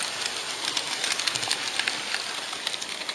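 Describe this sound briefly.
H0-scale model train running along its track.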